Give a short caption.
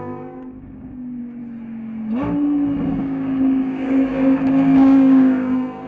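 Lamborghini Huracán Performante's naturally aspirated 5.2-litre V10 driven hard. Its pitch climbs and drops again at each gear change.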